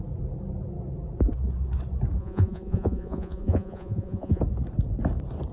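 Hiker's footsteps crunching on a rocky trail strewn with dry fallen leaves, with one heavy thump about a second in.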